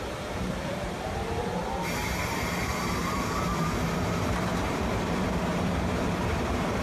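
EF66 electric locomotive pulling away slowly: a whine rising steadily in pitch as it accelerates, over a steady low hum, with one sharp clank about four and a half seconds in.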